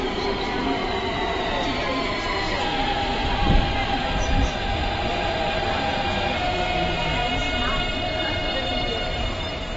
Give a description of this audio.
soundwalk in the Zhongxiao Fuxing Station, Sony PCM D50 + Soundman OKM II